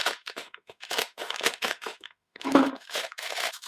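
Plastic foil wrapper crinkling and crackling in irregular bursts as it is cut open with scissors and pulled apart by hand, with one louder crackle a little under three seconds in.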